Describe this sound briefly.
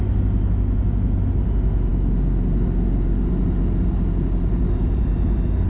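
Light aircraft's piston engine and propeller droning steadily, its low pitch shifting slightly a few times.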